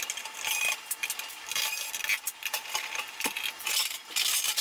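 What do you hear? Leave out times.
A dense, irregular run of clicks and metallic clinks from a stereo system being taken apart: screws being undone with a cordless screwdriver, and metal and plastic panels and parts being handled.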